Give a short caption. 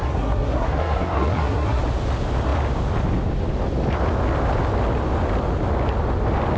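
Strong wind buffeting the microphone with a steady low rumble, over rough sea waves breaking and washing onto a rock breakwater and concrete slipway.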